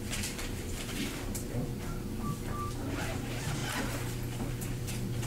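Classroom room noise: a steady electrical hum with scattered rustles and clicks and faint murmuring voices.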